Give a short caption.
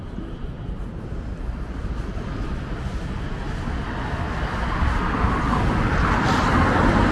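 A vehicle passing on the street over steady traffic noise.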